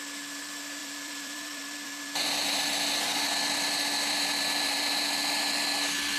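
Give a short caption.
Hot-air plastic welding gun running steadily, its blower giving a constant hiss with a steady hum, while it speed-welds a filler rod into a polypropylene seam.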